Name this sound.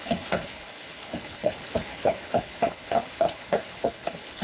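pot stirring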